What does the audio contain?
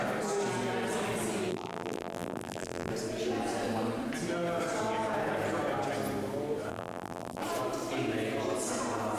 Soundscapes > Indoors
LNDN SOUNDS 008
Some snippets of talking recorded in an art gallery in central London. lots of overlapping echoing voices, mostly indiscernable. Unprocessed sound, captured with a Zoom H6
ambient, english, indoors, london